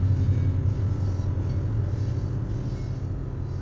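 Diesel locomotives of a freight train rumbling steadily as they pass, low and fairly loud, easing off slightly toward the end.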